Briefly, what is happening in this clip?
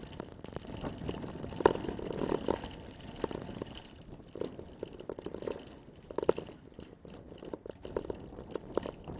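Irregular rattling, knocks and scrapes of handling noise from a moving camera, over a steady outdoor hiss.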